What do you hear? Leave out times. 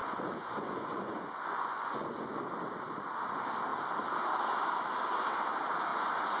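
Gusty wind on the microphone, rising and falling, mixed with the steady engine noise of an Airbus A300 freighter approaching to land.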